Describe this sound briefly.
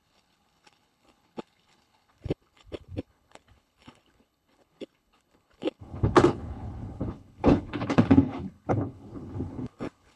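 Firewood being split: heavy axe strikes into a log with cracking and splintering wood.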